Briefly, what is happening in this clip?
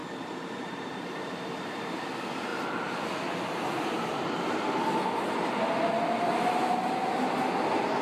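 São Paulo Metro Line 2 trains running through an underground station: a steady rumble of cars rolling past the platform.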